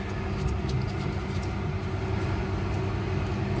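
A steady low mechanical hum, with a few faint light clicks as the plastic cap of the magnetic system filter is screwed back in by hand.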